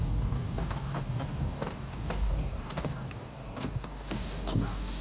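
A BMW E46's engine running at low speed, heard from inside the cabin as the car is eased into its parking spot, with scattered light clicks and knocks and a brief hiss about five seconds in.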